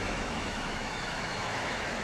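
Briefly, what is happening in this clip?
Container freight train, headed by an electric locomotive, approaching and passing close by at speed.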